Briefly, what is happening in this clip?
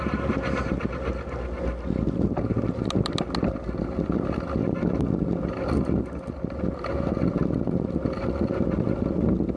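Riding noise from a bicycle on a wet road: wind rushing over the camera microphone and the tyres running on wet tarmac.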